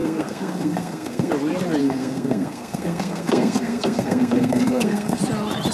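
Horse's hooves on a sand arena at a trot, a run of soft knocks that starts about halfway through and gets louder as the horse comes close.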